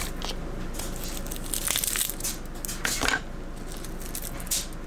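Dry, papery garlic skins crackling and rustling as cloves are peeled by hand on a plastic cutting board, in short irregular bursts over a steady low hum.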